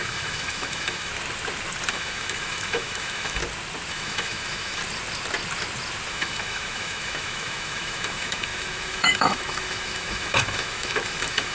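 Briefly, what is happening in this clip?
Light rain: scattered drips and ticks over a soft patter.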